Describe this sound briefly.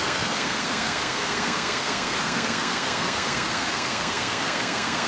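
A mountain stream rushing over rocks, a steady hiss of running water.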